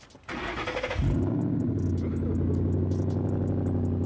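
Ford Mustang GT V8 cold start: the starter cranks briefly, the engine catches about a second in with a quick flare in revs, then settles into a loud, steady idle.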